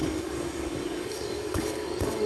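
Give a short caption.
Wooden pestle pounding boiled unripe bananas in a wooden mortar to make nilupak: about six thuds at an uneven pace as it strikes the soft mash.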